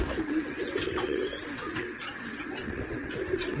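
Domestic pigeons cooing, several low coos coming and going, with a few faint knocks.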